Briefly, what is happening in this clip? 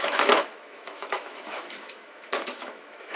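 Unboxing handling of a cardboard retail box and its packaging: a black plastic tray, cables and paper pulled out and set down, with frequent clicks, knocks and rustling.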